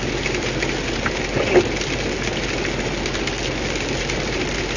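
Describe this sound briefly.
Steady road and engine noise heard from inside a car driving on a rain-soaked highway: tyre hiss on the wet road over a low engine hum.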